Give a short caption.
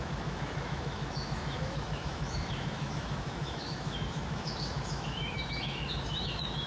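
An engine idling, a steady low rumble with an even pulse.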